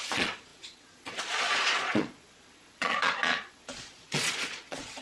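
Packing being handled inside a cardboard box: several sharp knocks and clatters of items against the cardboard, with a rustle of plastic wrapping about one and a half seconds in.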